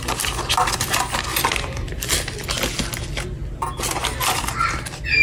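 Handling of a mini RC drift car kit's parts: small plastic zip bags of parts crinkling, with light clicks and clinks, the sharpest about half a second in.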